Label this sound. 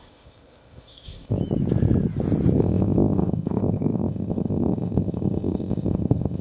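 wind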